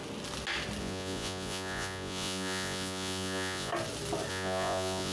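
Wooden spatula stirring crumbled idli upma in a non-stick pan over a low sizzle of hot oil, with one sharp knock against the pan about 0.5 seconds in and a couple of lighter knocks near the 4-second mark.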